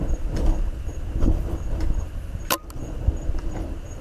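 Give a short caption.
Soft footsteps of someone walking.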